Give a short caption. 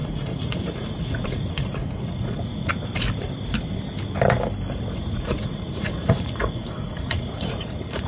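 Chewing and crunching of crispy grilled rat: scattered sharp crunches and mouth clicks.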